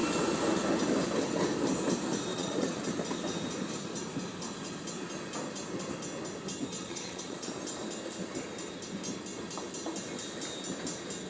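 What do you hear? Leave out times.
Freight train passing on the rails.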